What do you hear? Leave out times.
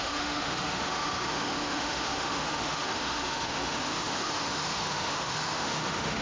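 Electric concrete joint saw and its dust vacuum running steadily while a floor joint is cut open, a constant mechanical hum and hiss.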